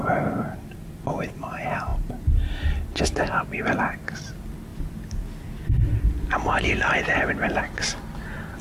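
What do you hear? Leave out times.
A man whispering close to the microphones.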